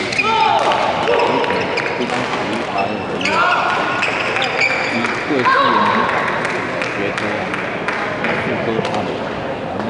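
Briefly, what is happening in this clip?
Badminton rally: sharp racket hits on the shuttlecock and court shoes squeaking on the floor.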